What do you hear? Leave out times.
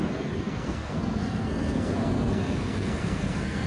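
Jet engine noise from BAE Hawk T1 display jets flying overhead.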